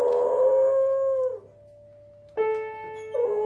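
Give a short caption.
A beagle howls long and drawn out while pressing piano keys with its front paws.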